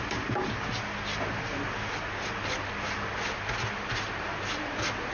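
Irregular light clicks, taps and scrapes of hand work with small tools and parts, the sharpest knock about half a second in, over a steady low hum.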